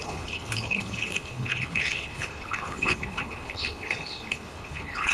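Water poured from a plastic jug into a plastic zip-lock bag: a faint, irregular trickling.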